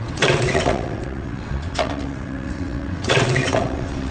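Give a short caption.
Nylon cable tie stainless steel barb inserting machine cycling.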